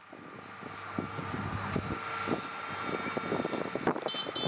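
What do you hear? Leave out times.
Heavy equipment diesel engine running steadily.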